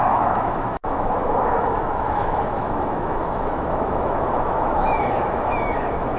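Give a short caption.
Birds calling in the open.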